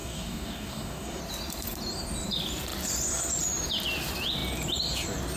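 Wild birds calling in woodland: a handful of short, high, whistled chirps and curving glides in the second half. Under them runs a steady low outdoor background noise.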